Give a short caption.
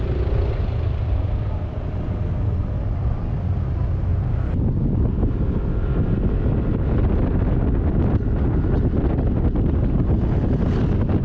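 Heavy wind rumble on the microphone while riding a motor scooter.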